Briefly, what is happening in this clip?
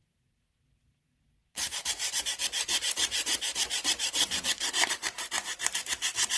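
A wire brush scrubbing a rusty sword blade back and forth through a gritty powder, in rapid strokes broken by short pauses.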